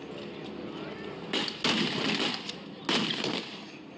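Blank gunfire in a WWII battle reenactment: four sharp shots, the first two close together and the others about a second apart.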